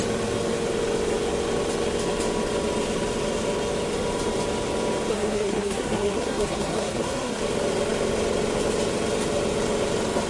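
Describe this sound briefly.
Filter bag production line running.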